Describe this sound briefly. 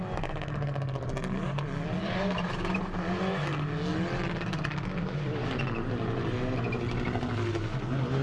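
Mitsubishi Lancer Evolution rally car's turbocharged four-cylinder engine revving hard and backing off again and again as it is thrown through a tight cone course.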